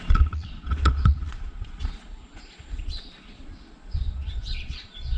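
Small birds chirping here and there in the background, with intermittent low rumbling noise on the camera microphone, loudest near the start and again toward the end.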